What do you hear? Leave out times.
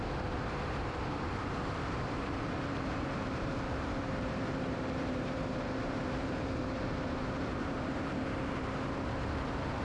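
Onboard sound of a 1200cc Formula Vee's air-cooled Volkswagen flat-four engine running hard at racing speed, with wind and road noise.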